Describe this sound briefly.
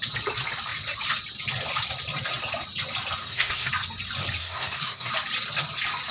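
Kitchen tap running steadily into a bowl in a steel sink, with splashing as hands wash chicken in the water.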